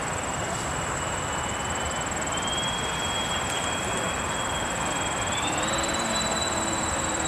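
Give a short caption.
High-pitched whine of radio-controlled model airplane engines over a steady hiss.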